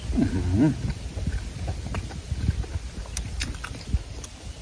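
A person chewing a large mouthful of boiled beef tripe, with wet mouth clicks and soft low thumps throughout. A short hummed "mmm" comes about half a second in.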